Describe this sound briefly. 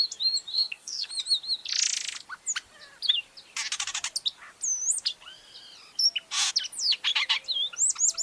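Boyerito (epaulet oriole, Icterus cayanensis) singing: a varied run of quick whistled notes, slurs and chirps in phrases, broken by a few harsh raspy notes.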